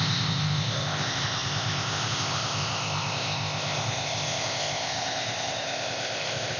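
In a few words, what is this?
tractor engine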